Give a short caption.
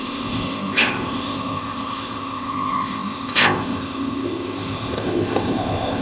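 Electric long-arm tarp roller with a 900-watt motor and 60:1 gearbox humming steadily as it rolls the tarp over a dump trailer's box. Three sharp clicks or knocks come along the way.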